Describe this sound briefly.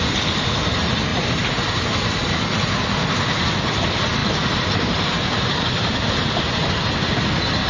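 Shay geared steam locomotive No. 7 'Sonora' and its open passenger cars passing close by: a steady mix of steam exhaust and the clatter of wheels on the rails.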